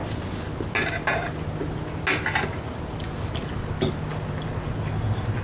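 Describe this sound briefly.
A fork clinking and scraping against a dinner plate while cutting up food, about six short clicks in the first two-thirds, two of them louder.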